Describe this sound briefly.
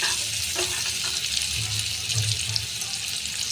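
Sliced onions, garlic and green chillies sizzling in hot oil in a metal kadhai as they are sautéed toward light golden brown. A metal spatula scrapes and knocks against the pan at irregular moments as they are stirred.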